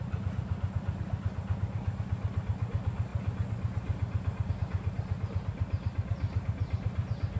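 A small engine running steadily, a fast even low throb. From about halfway through, a short high chirp repeats about twice a second.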